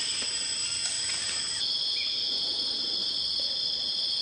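Steady high-pitched drone of forest insects in several even tones. About two seconds in, the highest tone drops out and the lower ones grow stronger, with a few faint short chirps over the drone.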